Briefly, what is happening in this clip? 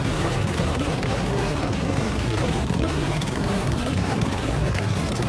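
Motorcycle riding at a steady cruising speed, its engine running under loud, constant wind rush on the bike-mounted microphone.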